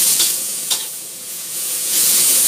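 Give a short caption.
Sliced garlic stems stir-frying in lard in a wok, a steady sizzle as a metal spatula tosses them.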